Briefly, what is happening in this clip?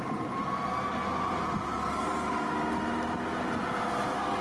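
Fire truck siren wailing, its pitch slowly rising and falling, over the rumble of road traffic.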